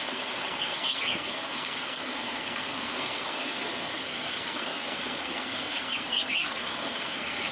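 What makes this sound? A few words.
stream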